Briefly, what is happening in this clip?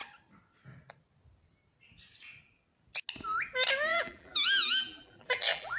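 Indian ringneck parakeet calling.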